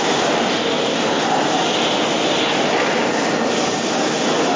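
Steady, even rushing noise inside a road tunnel, with no clear rhythm.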